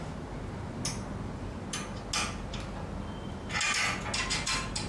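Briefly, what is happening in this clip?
Hands working on a CNC router's steel leg frame: scattered short clicks, scrapes and rattles of metal parts and hardware being handled and fitted, some coming in quick clusters.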